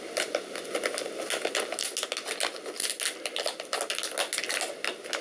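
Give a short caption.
Packaging of new laptop memory modules being handled and pulled open: irregular crackling and rustling in clusters.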